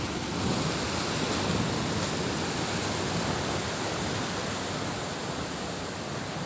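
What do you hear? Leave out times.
Sea surf washing over coastal rocks.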